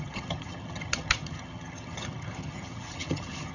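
Cardboard shipping box being worked open with a pen: a few sharp taps and clicks as the pen pokes through the packing tape, with faint crackling of tape and cardboard between.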